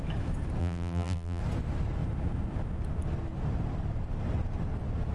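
Cabin noise of a moving van at road speed: a steady low rumble of engine and tyres, with a single knock about a second in.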